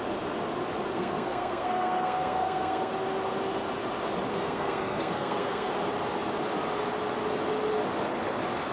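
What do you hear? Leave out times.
Toronto T-1 subway train running at speed, heard from inside the front car: a steady rush of wheels on rail with a faint whine that slowly rises in pitch.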